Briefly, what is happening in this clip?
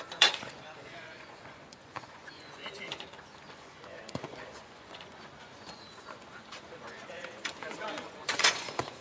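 Soccer ball being kicked on an arena court.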